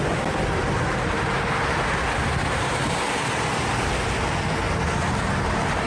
Sound effects > Vehicles
Sun Dec 21 2025 (14)
Car passing by in highway